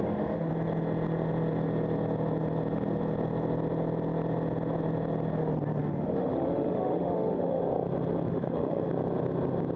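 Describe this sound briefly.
Kawasaki Ninja 300's parallel-twin engine running under load as the motorcycle is ridden, heard from on board.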